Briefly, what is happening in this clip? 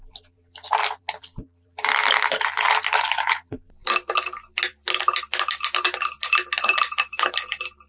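Quick clicks and clinks of Maltesers and a wooden spoon against a glass bowl of milk.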